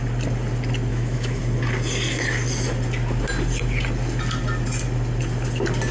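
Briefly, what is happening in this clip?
Wooden spoon scraping and knocking against a ceramic bowl as it stirs and scoops a rice bowl, in scattered short clicks over a steady low hum.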